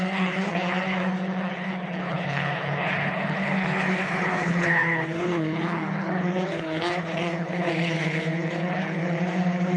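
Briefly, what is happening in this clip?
Several Renault Twingo race cars running hard through a chicane, their engines overlapping at high revs with pitch rising and falling as they brake, shift and accelerate.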